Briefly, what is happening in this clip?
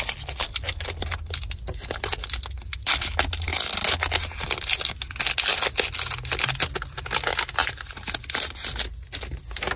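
A Pokémon card booster pack's foil wrapper being torn open and crinkled.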